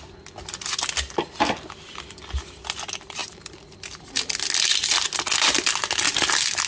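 Foil wrapper of a Bowman Chrome baseball card pack crinkling as it is handled, then torn open, with a louder run of crinkly ripping from about four seconds in.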